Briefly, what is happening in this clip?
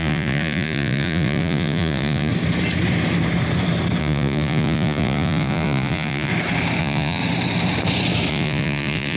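An engine running steadily with a constant low hum, joined by a few faint clicks.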